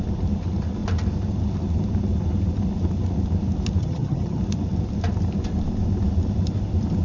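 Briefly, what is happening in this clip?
Log fire burning in a small tent wood stove.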